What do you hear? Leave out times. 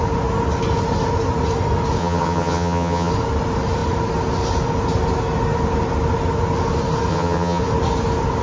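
Steady mechanical hum with a constant tone running under the room.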